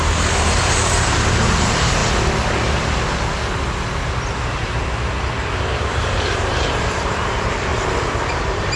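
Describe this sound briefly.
Steady low rumble with a broad hiss over it, loud all the way through, like outdoor wind or distant engine noise.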